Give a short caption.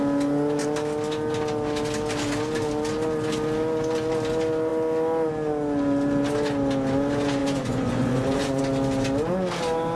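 Rally car engine heard from inside the cabin, revving hard at speed on gravel, its pitch climbing and dropping back several times with gear changes and lifts off the throttle. Gravel ticks and rattles against the car throughout.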